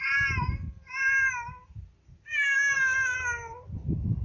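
Ginger tabby cat meowing three times: two short meows, then a longer one that falls slightly in pitch. A few low bumps follow near the end.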